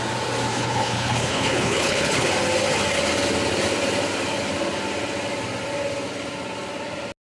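Steady engine-like drone of a passing vehicle, growing louder about two to three seconds in and then easing off, until it cuts off suddenly near the end.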